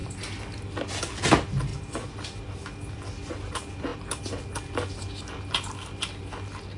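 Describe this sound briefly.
Close-miked eating: a person biting, tearing and chewing meat off a braised lamb leg bone, with frequent irregular wet smacks and clicks of the mouth over a low steady hum.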